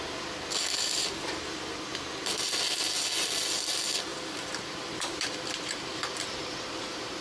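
Stick (arc) welder tack-welding a steel exhaust pipe: a short crackling arc about half a second in, then a longer crackling arc of nearly two seconds. A few sharp metallic clicks follow as the pipe is handled.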